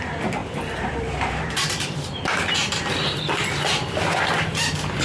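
Plastic toys knocking and clattering as a hand rummages through a toy box: a string of irregular clicks and knocks, the sharpest about halfway through.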